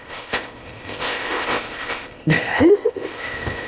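Paper gift bag and tissue paper rustling and crinkling as a present is pulled out of the bag, with a short rising vocal exclamation about two and a half seconds in.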